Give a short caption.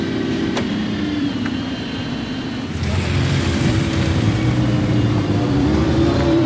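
1998 Mercedes-Benz CLK GTR's 6.9-litre V12 engine running at low road speed, its pitch rising and falling several times as the throttle is opened and closed.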